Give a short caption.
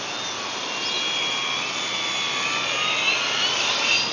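Electric motor and propeller of a small radio-controlled 3D foam plane whining, the pitch rising and falling as the throttle changes.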